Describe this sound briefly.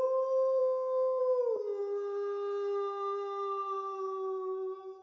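A single long howl that rises and holds.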